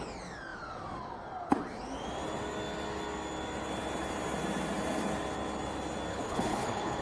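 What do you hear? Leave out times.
Small pressure washer running a surface cleaner attachment on concrete.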